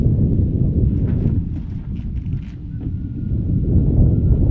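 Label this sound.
dog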